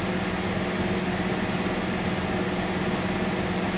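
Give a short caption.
Mitsubishi Lancer Evolution X's electric radiator cooling fan running steadily with a low hum, heard from inside the cabin with the ignition on and the engine off while the ECU is being flashed.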